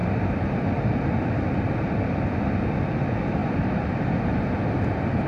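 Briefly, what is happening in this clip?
Horseshoe Falls at Niagara: a steady, unbroken rush of falling water.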